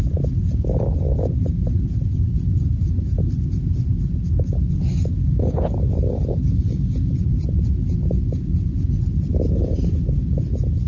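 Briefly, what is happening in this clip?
Fine-tooth comb scratching through short, coarse hair against a flaky, dandruff-covered scalp in short, irregular strokes, over a steady low rumble.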